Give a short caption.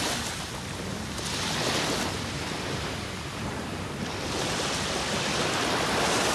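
Small waves breaking and washing up on a sandy beach.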